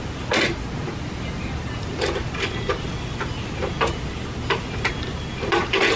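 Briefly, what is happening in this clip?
Scattered light clicks and taps from hands working a Victrola suitcase record player's tonearm and controls.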